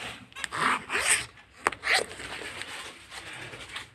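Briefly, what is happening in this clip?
Handling noise: short rasping scrapes and rustles in three bursts.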